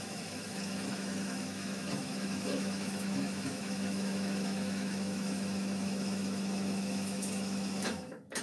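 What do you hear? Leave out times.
Ceiling fan winding machine running steadily with a hum as it winds copper wire onto a fan stator.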